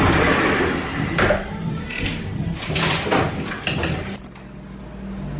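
A few short scrapes and knocks, about a second or two apart, from objects being shifted and handled against a wall, dropping to quieter room sound near the end.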